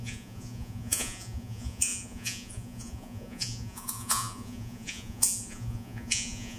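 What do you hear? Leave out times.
Cooked blue swimming crab shells being cracked and picked apart by hand, with chewing of the crab meat: irregular short cracks and clicks, a few of them sharper, over a steady low hum.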